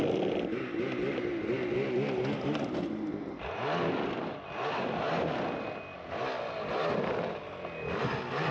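Snowmobile engines running, the pitch wavering at first, then revved up and down several times from about three seconds in as the sleds are driven off a trailer.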